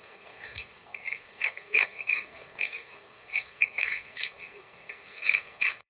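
Small kitchen knife peeling the skin off a fresh ginger root: a series of short, faint cutting strokes at uneven intervals.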